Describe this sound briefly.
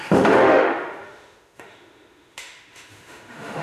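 Lumber being handled on a wooden workbench.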